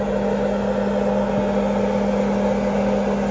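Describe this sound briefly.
Microwave oven running while it cooks.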